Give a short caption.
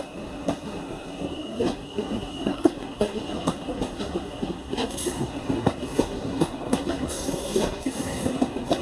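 R32 subway train running on the express track, its wheels clattering over rail joints and switches in a steady stream of clicks. A few short high squeals from the wheels cut through now and then.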